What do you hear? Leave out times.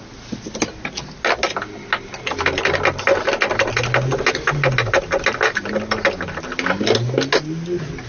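Screwdriver working small flathead screws out of a plastic appliance housing: a dense run of small clicks, ticks and scrapes of the blade in the screw slots, stopping and starting.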